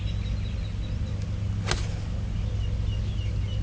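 A single crisp strike of a 9-iron on a golf ball, about two seconds in, over a steady low rumble.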